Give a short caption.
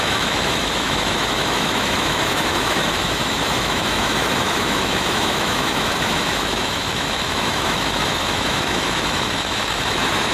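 Biplane's radial engine and propeller running steadily in flight, heard with heavy wind rush over the airframe.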